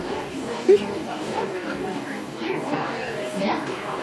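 Several people talking and laughing over one another in a busy room, with one brief loud vocal burst about a second in.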